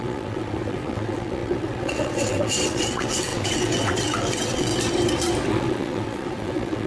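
A wire balloon whisk beating egg and liquid in a glass bowl. Starting a little over one and a half seconds in, its wires tick and clink rapidly against the glass for about three and a half seconds, over a low steady hum.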